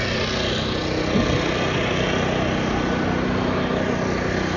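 A steady, distant engine drone under an even outdoor hiss.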